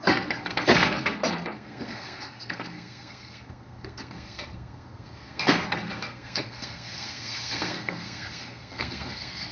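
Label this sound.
glass railing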